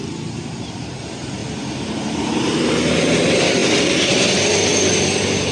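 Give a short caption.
A road vehicle passing by.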